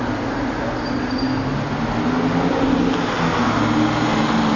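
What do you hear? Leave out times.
A Porsche 911 GT3's flat-six and a Lamborghini Aventador's V12 rolling slowly in on light throttle, their engine notes rising and falling in pitch.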